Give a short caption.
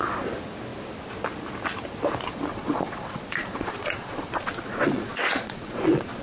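Close-miked eating of rice and fish curry by hand: chewing and mouth sounds with scattered sharp clicks and smacks, and fingers mixing rice on the plate.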